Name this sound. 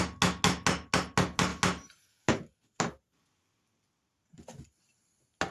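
mallet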